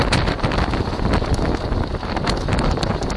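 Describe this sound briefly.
Heavy wind buffeting the microphone of a moving kite buggy, with its wheels rattling over shingle in frequent sharp clicks.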